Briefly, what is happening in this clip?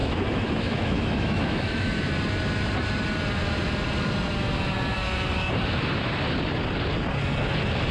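An engine running loudly throughout, its note sinking and rising again several times.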